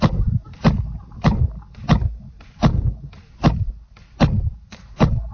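Paintball marker firing single shots at a steady pace, a sharp pop about every two-thirds of a second, around ten in all.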